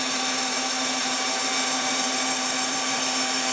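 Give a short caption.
Router spindle of a homemade CNC mill running steadily while cutting a fibreglass sheet, a constant hum and hiss that stays even throughout.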